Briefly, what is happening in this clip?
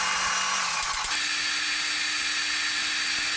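Manual metal lathe running with a steel shaft spinning in its chuck: a steady motor hum over a constant hiss.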